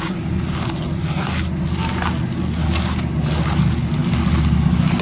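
Hands mixing raw chicken mince by hand with breadcrumbs, egg and milk, faint wet squishing over a low steady hum. The hum cuts off near the end.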